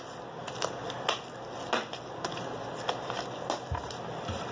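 Sticky homemade glue slime being stretched and kneaded by hand, giving a run of sharp clicks and pops, three of them loud, with a couple of dull knocks on the table near the end.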